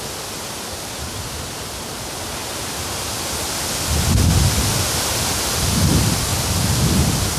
Morasko, Deszczowa roads - two trees
standing between two birches in rather athletic gusts of wind. thousands of tiny leaves spraying a blizzard of subtle noise and pulsating rustle. 120 degrees.